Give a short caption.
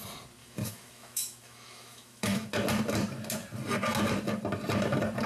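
Metal clinks and knocks of plumber's pliers working the locking nut of a kitchen sink drain strainer from below a stainless steel sink, tightening it to seal the drain. The clatter comes in irregular bouts with short pauses between them.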